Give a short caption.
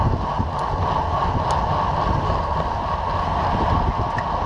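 Steady wind rush on a bicycle-mounted camera's microphone, with road rumble from racing bike tyres rolling fast on asphalt. A few faint ticks sound here and there.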